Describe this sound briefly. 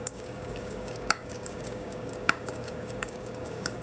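A utensil stirring and mashing a thick, wet canned-salmon patty mixture in a bowl, with irregular clicks and taps of the utensil against the bowl.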